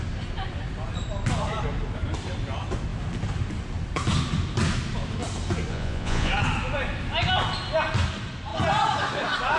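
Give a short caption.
Volleyballs being struck by hand and landing on a hardwood gym floor.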